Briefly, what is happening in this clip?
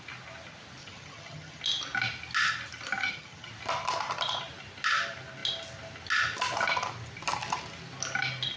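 Glass marbles rolling down a wooden zigzag marble-run slope, clicking against the wood at each bend.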